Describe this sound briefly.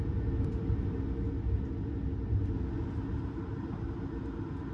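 Steady low rumble inside the cabin of an Airbus A220-300 airliner in motion.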